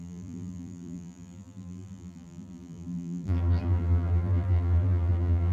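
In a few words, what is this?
vehicle engine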